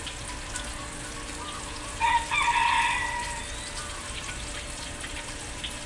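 A rooster crowing once, starting about two seconds in and lasting over a second.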